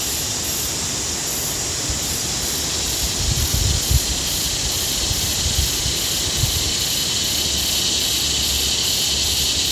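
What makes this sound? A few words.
insects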